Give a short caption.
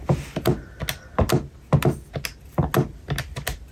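Calculator keys being pressed in quick, irregular runs of clicks and taps, with short pauses between entries while figures are added up.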